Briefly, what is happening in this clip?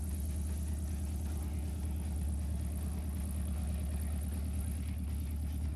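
Single-engine propeller light aircraft taxiing at low power, its engine running with a steady low hum.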